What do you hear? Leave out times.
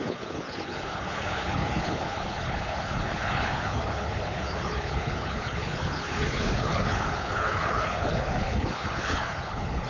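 Jet airliner engines running with a steady roar, with gusty wind buffeting the microphone.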